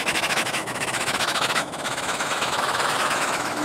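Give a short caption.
Scrubbing and rubbing noises of hands-on car cleaning, a fine rapid scratching texture broken into short clips with abrupt changes.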